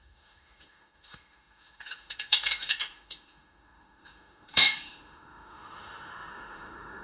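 A quick clatter of sharp clicks and clinks close to the microphone, then one loud sharp knock about four and a half seconds in. After the knock a car comes along the lane, its tyre and engine noise rising steadily as it passes.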